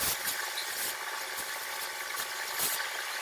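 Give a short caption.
Oxy-fuel cutting torch hissing steadily as it cuts through a steel tie rod end.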